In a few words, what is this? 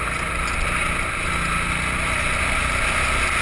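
motorcycle engine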